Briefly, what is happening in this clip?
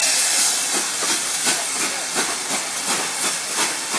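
Steam locomotive and train: a steady hiss of steam.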